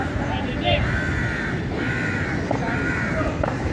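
Crows cawing, a few harsh calls in a row, mixed with voices on the field. There are two short sharp clicks near the end.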